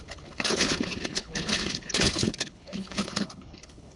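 A hand rummaging through a plastic tub of small diecast and plastic toy cars, the cars clattering against each other and the tub in quick, irregular clicks.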